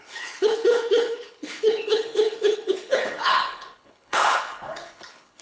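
A woman laughing in a rapid run of short pitched bursts, followed about four seconds in by a sudden loud breathy burst.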